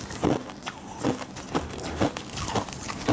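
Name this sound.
ice chewing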